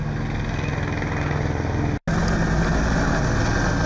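Heavy fire-engine engine running steadily at idle. The sound cuts out for an instant about halfway, then a fire engine is heard driving past, growing louder.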